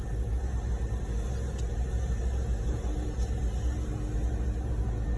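Concrete pump truck's engine running steadily, a loud low rumble.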